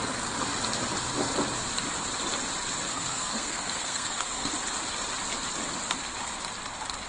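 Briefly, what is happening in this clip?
Steady rain falling.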